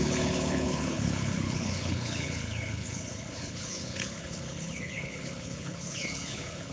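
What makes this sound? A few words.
vehicle engine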